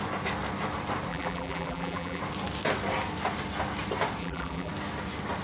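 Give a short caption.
Steady sizzling of a string-tied beef fillet searing in a frying pan.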